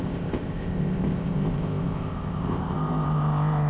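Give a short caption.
Sri Lanka Railways Class S12 diesel multiple unit passing close by. The diesel engine of the leading power car hums steadily as it draws near and goes past.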